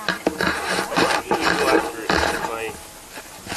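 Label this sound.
voices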